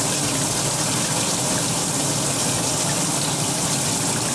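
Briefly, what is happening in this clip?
Kenmore 800 Series top-load washer filling, water gushing steadily into the tub through the fill valve.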